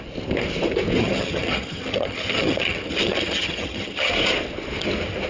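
Irregular scuffing and rustling of a caver's clothing and gear scraping against rock while moving through a tight cave passage, with a few sharp clicks, the sharpest about four and a half seconds in.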